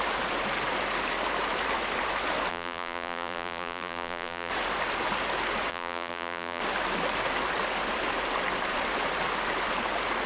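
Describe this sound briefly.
Small brook rushing steadily over rocks in a shallow riffle.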